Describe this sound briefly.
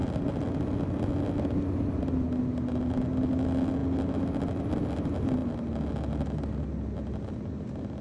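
On-board sound of a 2002 MCI D4000 coach's Detroit Diesel Series 60 diesel engine.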